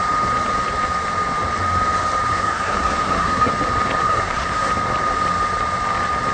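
Boat's motor running at a steady speed, with a constant high whine over a low rumble of wind buffeting the microphone.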